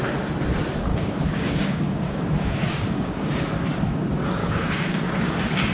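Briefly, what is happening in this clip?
Crickets trilling steadily in the night, over a low rumble of movement and camera handling.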